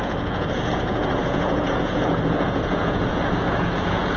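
Oliver 1955 tractor running steadily under load, driving a PTO stalk chopper that is shredding corn stalks: a constant engine drone under the chopper's rushing noise, growing slightly louder toward the end.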